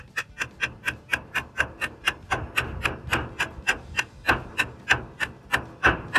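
Hammer blows driving homemade stakes into the ground to anchor the coop's frame, a quick, even run of sharp strikes, about three or four a second.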